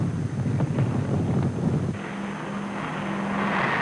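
Propeller fighter aircraft engines: a low rumble, then about two seconds in an abrupt change to a steady engine drone with a swelling rush of air as a fighter takes off.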